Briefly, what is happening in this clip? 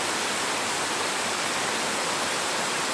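Mountain stream rushing steadily over rocks, a dense even wash of water noise.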